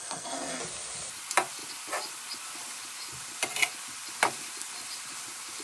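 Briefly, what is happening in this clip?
Cabbage bhajia batter deep-frying in hot oil in an aluminium kadai, a steady sizzle.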